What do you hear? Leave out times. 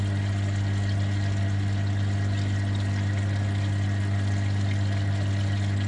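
Reef aquarium pumps running with a steady low hum, over a constant wash of circulating water.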